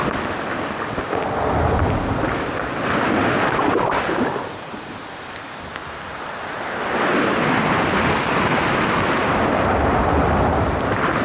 Under the sand around St Ninian's Isle, Shetland - Listening under the sand
The hydrophones made by Jez Riley French are slightly buoyant which is often a good thing, but less so when trying to record in forceful waters which tend to drag them around quite a lot. To solve this problem and also to be able to hear the sea turning the sand about on its bed, I buried my hydrophones in the sand and listened to the tide working above them. Recorded with hydrophones made by Jez Riley French and FOSTEX FR-2LE.
Shetland Islands, UK